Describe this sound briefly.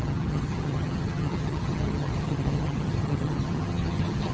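A goods train of covered steel box wagons rolling past close by: a loud, steady rumble of wagon wheels running on the rails.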